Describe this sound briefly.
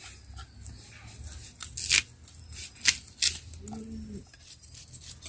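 A blade scraping and cutting small ash-coated bata fish, making a run of irregular crisp scrapes and clicks.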